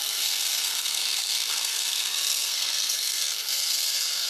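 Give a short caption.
Angle grinder running at a reduced speed, its ceramic-tile blade grinding through a sheet of glass mosaic tiles and into the plywood beneath.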